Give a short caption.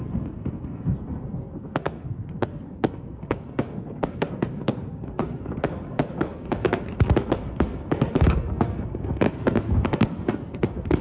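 Aerial fireworks display going off in quick succession: a continuous run of sharp bangs and crackles.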